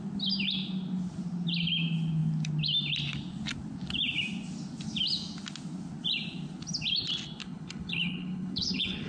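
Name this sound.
bird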